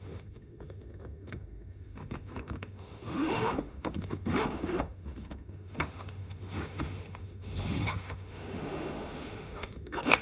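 Zipper being pulled around a hard-shell suitcase to unzip it, in several rasping pulls, with a sharp click near the end.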